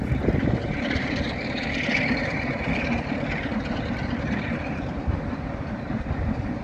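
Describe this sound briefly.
Departing train of coaches, hauled by a Black 5 steam locomotive with a Class 47 diesel at the rear, pulling away and receding.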